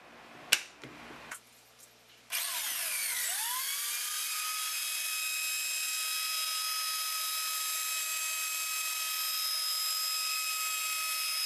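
A DeWalt plunge router starting up, its whine rising as the motor spins up about two and a half seconds in, then running steadily as it cuts a turning cherry dowel blank in a jig. A few faint clicks come before it starts.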